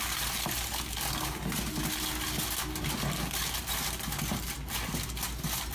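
Aluminium foil crinkling and crackling as it is folded and crimped down around the edge of a baking pan, in irregular crackles throughout.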